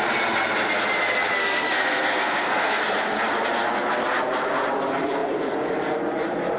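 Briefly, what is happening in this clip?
Cessna T-37 Tweet's twin J69 turbojets whining as the trainer climbs out.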